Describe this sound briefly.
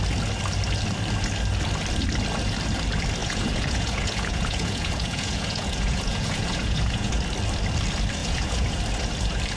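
Water running from a garden hose and splashing over a plucked chicken carcass on a plastic table as it is rinsed, a steady trickling pour.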